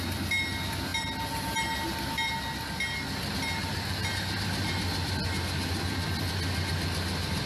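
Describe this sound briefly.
Canadian National diesel locomotives rolling slowly past, their engines rumbling louder as they draw level.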